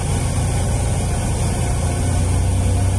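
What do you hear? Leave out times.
Light single-engine propeller plane's engine and propeller droning steadily, heard from inside the cockpit.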